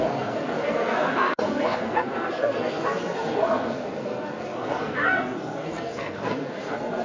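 Hubbub of many people talking at once at tables in a large hall, a dense chatter with no single voice standing out. The sound drops out for an instant about one and a half seconds in.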